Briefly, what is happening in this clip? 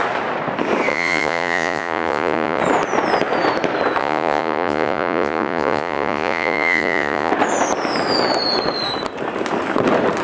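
Dense, continuous barrage of consumer fireworks and firecrackers going off all around: constant crackling and sharp bangs.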